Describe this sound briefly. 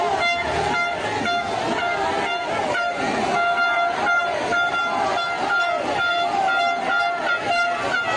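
A horn held on one steady note through the whole stretch, over the din of a crowd of people.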